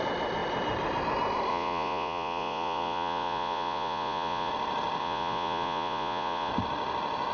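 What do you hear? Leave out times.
1/14-scale RC construction models running.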